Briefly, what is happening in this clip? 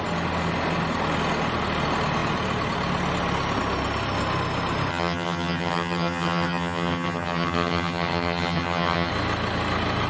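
Loader tractor's engine running steadily.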